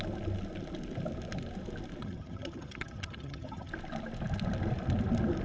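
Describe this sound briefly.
Muffled underwater water noise heard through a GoPro's waterproof housing.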